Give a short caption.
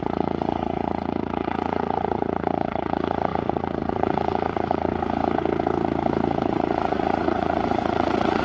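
Airbus H135 twin-turbine helicopter approaching to land: a steady rotor beat with a continuous whine, growing gradually louder as it comes closer.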